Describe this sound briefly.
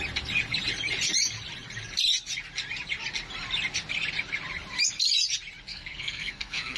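Lovebird chick giving begging calls while being hand-fed from a syringe: rapid, repeated short squawks and chirps in quick runs, pausing only briefly.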